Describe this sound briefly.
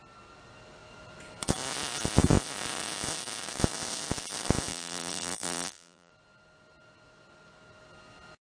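MIG welder tack-welding steel square tubing.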